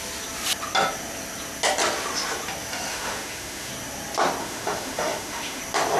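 A metal spatula stirring soup in a metal pot, with a few scattered clinks and knocks against the pot.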